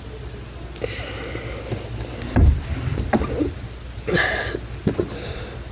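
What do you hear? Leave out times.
A quiet room with faint breathy sounds from a child close to the microphone and a few knocks from handling.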